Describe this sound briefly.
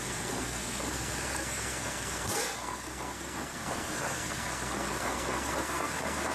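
BMW X3's failed front differential grinding and clunking as the front axle shafts spin in gear, over the running engine given a little gas.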